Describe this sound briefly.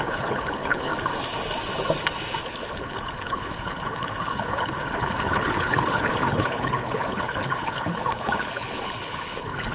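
Underwater ambience picked up by a submerged camera: a steady, muffled watery hiss with a few scattered faint clicks.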